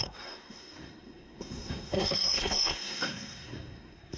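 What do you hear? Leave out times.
KL-62 sachet filling and packing machine running through its cycle.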